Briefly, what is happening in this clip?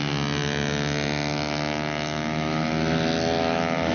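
Several race-tuned 150cc four-stroke underbone motorcycles racing, their engines revving hard and overlapping, the pitch climbing through each gear and dropping away again as the bikes brake and accelerate through the corners.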